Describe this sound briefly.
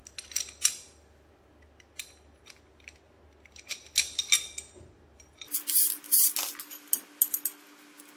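Metal motorbike parts (brake disc, disc adapter, bolts) clinking and clattering as they are handled and set down on a tile floor.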